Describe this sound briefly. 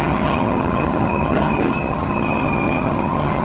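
Electric commuter train running, heard from the driver's cab: steady motor and wheel noise, with several sharp clacks as the wheels cross rail joints and points.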